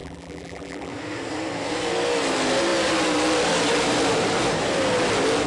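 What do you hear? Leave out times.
Pack of dirt super late model race cars with V8 engines running at racing speed.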